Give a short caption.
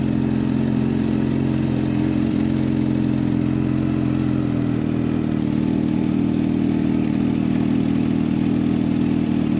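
Kawasaki Ninja H2 SX's supercharged inline-four engine running at low speed with a steady hum.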